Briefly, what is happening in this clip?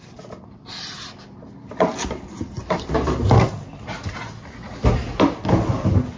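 A large sheet of corrugated cardboard being handled and lifted: irregular rubbing, scraping and knocks against the table.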